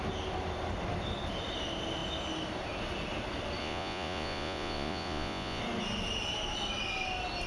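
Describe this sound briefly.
TTC Bombardier T1 subway car running at speed, heard from inside the car.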